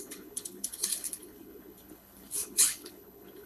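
Small plastic clicks and rustles as a plastic doll's head is worked onto its body, with one louder crackle about two and a half seconds in. A faint steady hum runs underneath.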